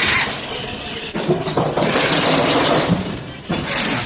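Power drill-driver with a screwdriver bit running for about a second, backing out the screw that holds an electric scooter's plastic folding-stem hook clip, after a brief blip at the start. Near the end comes a short scrape as the plastic clip is worked off the stem tube.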